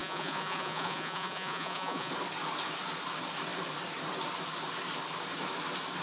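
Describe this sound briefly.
Bathtub tap running steadily into a filling tub, with a few light clicks over it, the sharpest late on.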